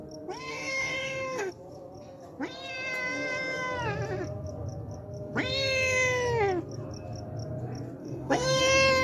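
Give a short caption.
Tabby-and-white stray cat meowing repeatedly.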